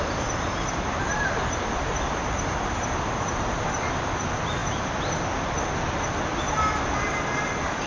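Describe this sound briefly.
Outdoor ambience with birds calling.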